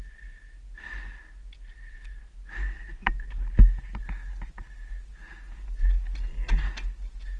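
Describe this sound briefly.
A dirt-bike rider's heavy, winded breathing inside his helmet, with scuffs and sharp knocks as he wrestles his fallen Kawasaki dirt bike in the brush.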